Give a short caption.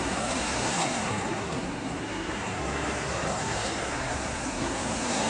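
Cars driving past on a street one after another, each swelling and fading away, over a steady wash of road traffic noise.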